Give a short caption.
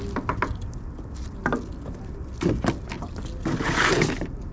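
Herring being unhooked from a multi-hook rig and dropped onto a wooden pier deck and into plastic buckets: irregular sharp knocks and slaps.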